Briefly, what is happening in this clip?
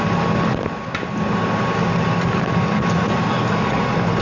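Steady fan hum, with a few sharp clinks of metal tongs against a frying pan.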